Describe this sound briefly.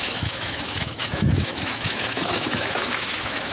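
Mountain bike tyres rolling over fallen leaves on a dirt single-track trail: steady crackling and crunching with many small clicks.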